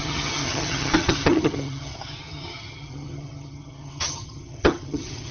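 Drinking glasses knocking as they are set down on a table, three sharp knocks in the second half, over a low rumble that fades out in the first two seconds.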